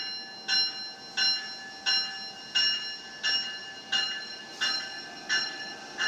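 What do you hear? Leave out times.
Denver RTD A Line electric commuter train (Hyundai Rotem Silverliner V) departing.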